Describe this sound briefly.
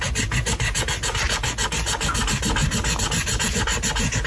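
Felt-tip marker rubbing on paper in rapid back-and-forth coloring strokes, faint and steady, with a few soft knocks.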